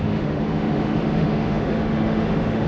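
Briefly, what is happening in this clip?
Moskvich-403's M-412 four-cylinder engine, running on a newly fitted Weber carburetor, pulling steadily at highway speed, heard from inside the cabin over road and wind noise.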